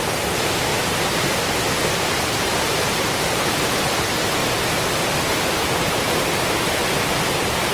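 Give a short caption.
Niagara Falls roaring: a steady rush of falling water with a deep rumble.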